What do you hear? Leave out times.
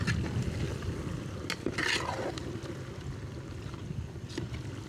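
Country chicken pieces being stirred in a cooking pot with a ladle, giving irregular scrapes and knocks against the pot, with light frying underneath.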